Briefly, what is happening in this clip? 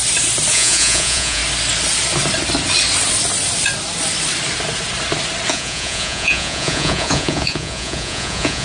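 Bone-in beef sizzling as it fries in hot ghee with onions in a large metal pot while it is stirred with a long metal ladle.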